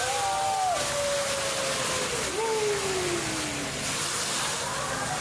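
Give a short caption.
Hibachi griddle flame flare-up: a steady rushing hiss, with diners whooping in long, gliding 'woo' calls several times over it.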